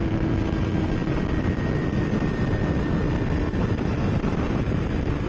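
Yamaha R6 inline-four sportbike engine running at steady motorway cruising speed, its engine note sinking slightly, almost buried under heavy wind rush.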